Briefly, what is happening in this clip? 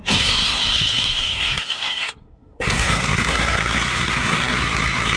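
Impact wrenches hammering on bolts through long impact sockets in several separate bursts.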